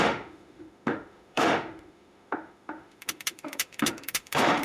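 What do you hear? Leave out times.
Hammer blows on wood, striking a wooden dowel held upright on the block atop an antique pedestal table base: a couple of single sharp knocks.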